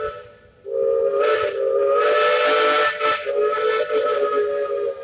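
Steam locomotive whistle blowing: a blast dies away, then a long blast of about four and a half seconds sounds a steady chord with the hiss of escaping steam, and a sharp click comes near the end.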